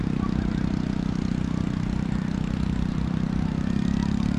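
An engine running steadily, a low even hum.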